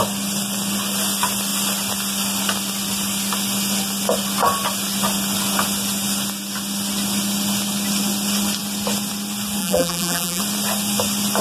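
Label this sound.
frying bacon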